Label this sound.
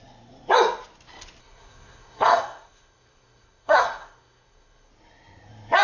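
dog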